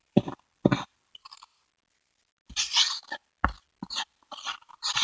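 A wad of crumpled tissue paper crinkling and scrubbing against a cutting mat in short scratchy bursts, with a light knock on the mat near the middle.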